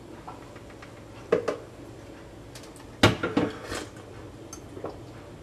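A few sharp knocks and clinks of kitchenware as a plastic blender jar and a stainless steel travel mug are handled and set down on a counter, the loudest knock a little after three seconds in.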